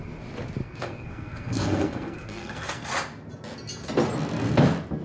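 Kitchen handling sounds: cookware and a drawer or cupboard being worked, a few short scrapes and clinks, then a sharp knock about four and a half seconds in, the loudest of them.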